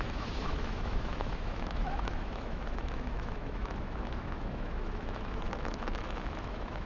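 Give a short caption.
Steady rain, with a constant low rumble underneath and scattered light ticks.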